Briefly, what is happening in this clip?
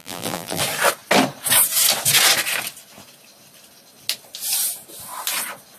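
A sheet of paper being folded by hand and its crease rubbed flat against a wooden bench: rustling and rubbing in three bouts.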